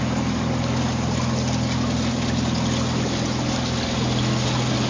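Canal day boat's inboard engine running steadily, a low even drone, with water swishing along the hull.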